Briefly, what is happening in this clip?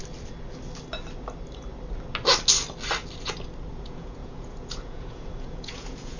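Boiled lobster being eaten by hand: scattered small cracks and wet squelches as the shell is pulled apart.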